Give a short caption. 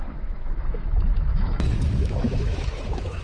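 Wind buffeting the microphone, a heavy uneven low rumble.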